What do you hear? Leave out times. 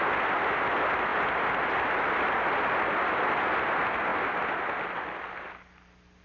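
Lecture-hall audience applauding, steady and loud.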